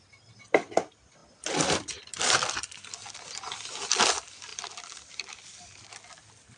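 A plastic packet crinkling as it is handled and opened: two sharp clicks, then three louder bursts of crackling rustle, with fainter rustles after.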